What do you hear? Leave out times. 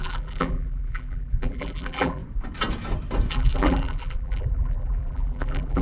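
Roof tiles being fitted by hand: the tiles scrape and knock against each other as one is slid and pushed into place, in an irregular string of short clicks and scrapes.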